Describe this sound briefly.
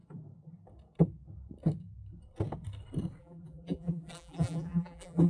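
Irregular hollow knocks, slaps and light rattles on a small fibreglass sailboat as it sails through small waves: water slapping the hull of a 1965 Sunfish.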